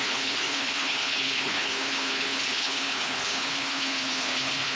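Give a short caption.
Super stock alcohol pulling tractor's turbocharged engine at full throttle under load, dragging a weight-transfer sled: a steady engine note with a high turbo whine, sagging slowly as the sled bears down.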